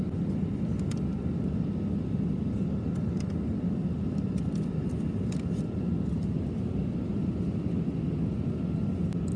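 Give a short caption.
Steady low cabin noise of a Boeing 787-8 airliner in cruise flight, with a few faint clicks here and there.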